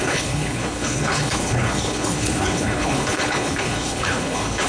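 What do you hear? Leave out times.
Timber roof trusses knocking and clattering as they are pushed along the top of a wall frame, with scattered sharp wooden knocks.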